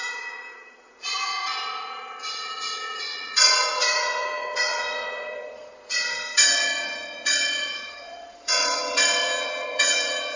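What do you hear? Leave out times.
A ring of five church bells struck one after another in a tune, each strike ringing on and overlapping the next, in phrases with short pauses between them.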